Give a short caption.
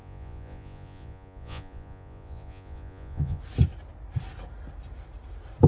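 Heavy treated 4x4 timber fence posts being lifted, set down and shifted on pine boards to fit a half-lap joint. They give a few dull wooden thumps.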